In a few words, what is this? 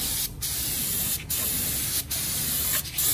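spray gun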